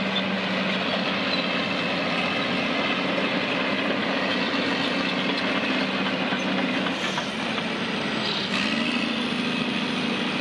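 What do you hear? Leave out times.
Samsung SD250 crawler dozer's diesel engine running steadily under way.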